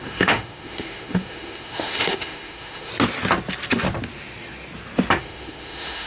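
A plastic yogurt tub being handled: a handful of light clicks and knocks of the plastic lid and container spread over several seconds, with a little soft rustling.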